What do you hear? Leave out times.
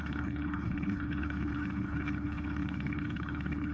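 Vintage scooter's small engine running steadily at cruising speed, with a constant drone and wind rush at road speed.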